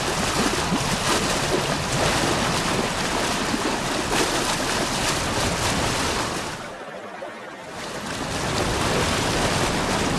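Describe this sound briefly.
Steady rush of water running through stone-lined channels and pouring from pipe spouts.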